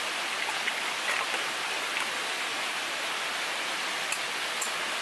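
Steady rushing of a river flowing close by. Four faint, light clicks come in the last two seconds.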